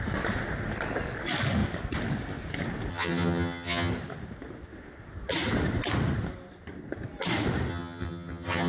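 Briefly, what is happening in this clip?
Firehawk War of Willows 16-shot firework cake firing, with shots launching and breaking overhead.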